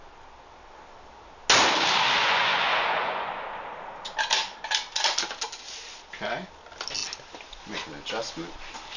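A single rifle shot about one and a half seconds in, its blast ringing out and fading over about two seconds. Then a run of sharp metallic clicks and clinks as the rifle and gear are handled at the bench.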